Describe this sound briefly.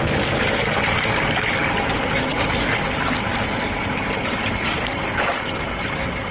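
Water lapping and trickling at a lake's edge, with a faint steady hum from a small radio-controlled bait boat running on the water.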